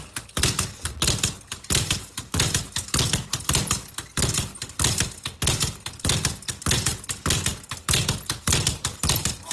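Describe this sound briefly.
Speed bag being punched in a fast, steady rhythm, the bag rattling against its rebound platform.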